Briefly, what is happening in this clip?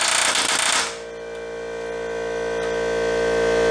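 Harbor Freight pneumatic air hammer with a long-throw bit hammering continuously against the steel frame, driving at the factory rivets of the truck's center crossmember.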